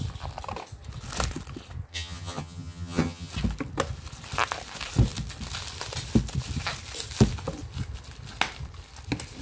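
Clear plastic wrapping crinkling and rustling irregularly as it is handled and unwrapped by hand.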